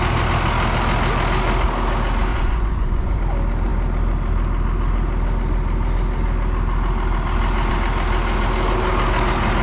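Tractor engine idling steadily while it powers the hydraulic hoist of a raised dump wagon.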